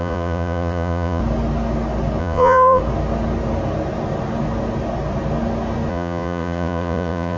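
A cat meows once, a short call rising in pitch, about two and a half seconds in, over the steady hum of the pet drying cage's fans.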